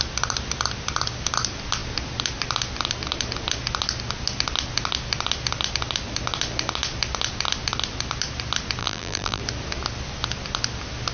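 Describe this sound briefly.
Long fingernails tapping and scratching quickly on a silver hexagonal Fenty Beauty makeup compact.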